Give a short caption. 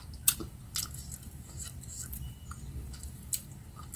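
Close-up chewing and mouth sounds of a person eating rice with salted fish by hand, with many small sharp clicks and smacks at irregular intervals over a steady low hum.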